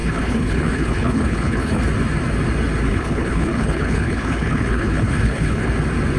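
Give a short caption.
Steady low hum and rush inside a parked car's cabin, with a few faint ticks.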